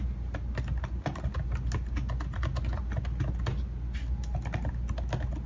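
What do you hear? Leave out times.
Continuous typing on the IBM ThinkPad 701c's "butterfly" expanding laptop keyboard.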